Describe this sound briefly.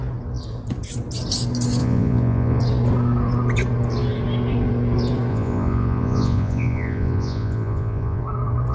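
Small birds chirping in short repeated falling calls.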